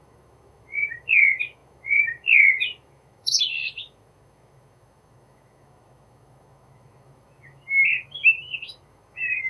Lambert St, Skipton, UK - Hr Sort
Hr Sort, aka Mr Black, is a very common nick name for the local blackbird in Denmark.